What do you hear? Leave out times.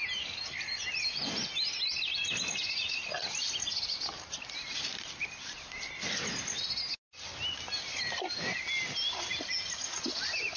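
Small birds chirping throughout, with scattered short crunching clicks of cattle tearing and chewing grass.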